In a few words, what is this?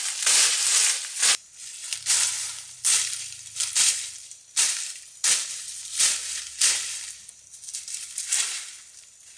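cracking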